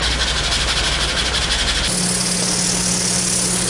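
Canvas cloth rubbed quickly back and forth along a leather edge wet with Tokonole, burnishing it smooth: a scratchy hiss of fast strokes that turns into a steadier hiss about halfway through.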